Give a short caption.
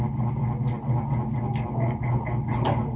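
Eating by hand: fingers working rice and food in bowls and on plates, with chewing and small clicks and smacks, over a steady low hum.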